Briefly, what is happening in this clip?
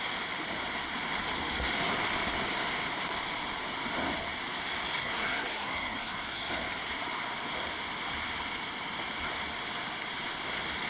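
Steady rush of whitewater rapids heard up close from a kayak.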